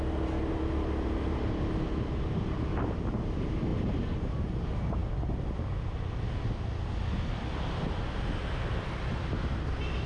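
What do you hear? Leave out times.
Busy street traffic heard from a riding motorbike: engines and road noise running steadily.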